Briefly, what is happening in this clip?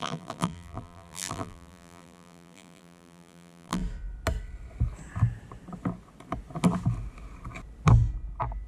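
Hand tools working the motorcycle's rear engine mount bolt: a few scattered metal clicks and knocks.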